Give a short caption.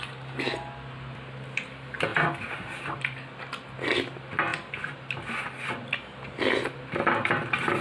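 Fingers scraping and tapping on a steel plate while eating by hand, in short irregular clicks and scrapes, with mouth sounds of eating, over a steady low hum.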